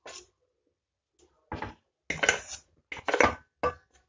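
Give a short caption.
A steel spoon scraping and knocking against metal bowls in quick, irregular strokes as flour is spooned from one bowl into another, some knocks leaving a brief metallic ring.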